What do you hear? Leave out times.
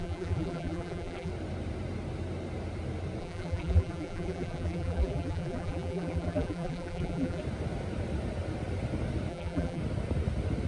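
Cabin noise inside a moving electric bus.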